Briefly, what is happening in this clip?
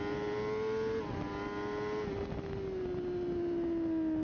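Onboard sound of a 2016 Kawasaki ZX-10R's inline-four engine lapping a track, heard from the handlebar area with wind rushing past. The revs climb and fall several times through the corners.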